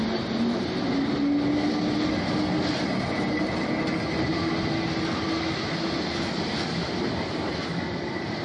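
Lisbon Carris Remodelado heritage tram passing close by: its wheels rumble and rattle over the tracks, with a steady low hum that rises slightly in pitch about half a second in and then holds as the car goes past.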